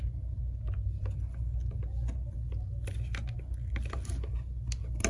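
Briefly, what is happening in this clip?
Thin metal pry tool scraping and clicking at the edge of an iPhone XS, slicing through the adhesive tape that seals the screen to the frame: a string of small irregular clicks and scrapes over a steady low hum.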